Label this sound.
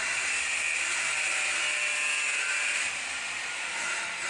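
tool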